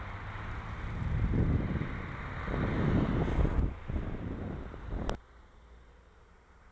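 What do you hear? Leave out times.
Wind rumbling in gusts on the microphone of a moving camera, mixed with road and traffic noise.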